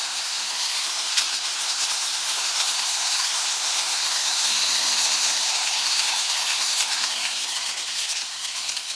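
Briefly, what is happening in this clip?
Hornby O gauge tinplate electric model train running on tinplate track: a steady metallic rattle and hiss of wheels on rail.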